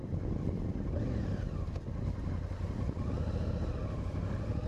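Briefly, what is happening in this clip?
Honda Africa Twin's parallel-twin engine running under way as the bike is ridden along a gravel track, heard from on board the bike.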